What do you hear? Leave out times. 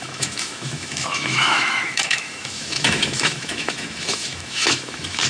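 Sheets of paper rustling as they are handled on a desk.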